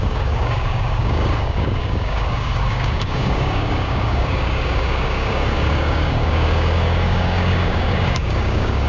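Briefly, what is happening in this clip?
Motorcycle engine running while riding a rough mountain trail, its low note rising and falling with the throttle, under a steady rushing of wind and trail noise.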